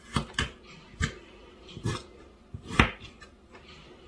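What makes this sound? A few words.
clicks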